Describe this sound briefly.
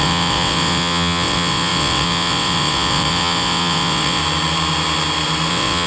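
Engine and propeller of a quarter-scale RC biplane running steadily in flight, heard up close from a camera mounted on the plane.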